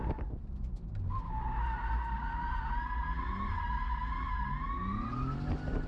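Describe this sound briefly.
Car tyres squealing almost without pause as the car slides through turns, the squeal wavering in pitch and breaking off briefly a few times, over the engine revving up and down, heard from inside the cabin.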